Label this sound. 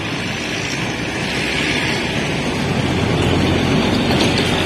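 asphalt paver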